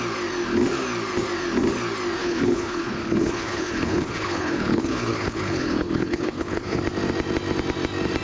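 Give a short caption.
Yamaha YZ250's two-stroke single-cylinder engine running on the stand, its throttle blipped over and over with the revs falling away after each blip.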